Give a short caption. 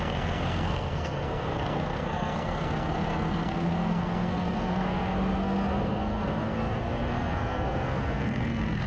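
Yamaha R15M's 155 cc single-cylinder engine running under way.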